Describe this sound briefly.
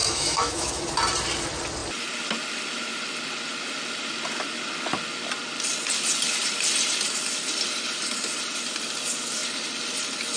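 Oil sizzling in a metal karahi as a slotted metal spatula stirs moong dal and chopped vegetables through it, with irregular scrapes and clicks of the spatula against the pan. The dal is being fried in the oil before water goes in.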